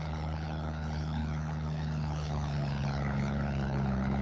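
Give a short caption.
Tractor diesel engine running hard at steady revs, with a loud, even engine note.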